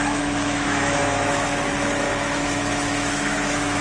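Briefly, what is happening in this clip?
Fishing boat's engine and deck machinery running steadily, a constant hum of several tones over a low, evenly pulsing throb, with a wash of water noise.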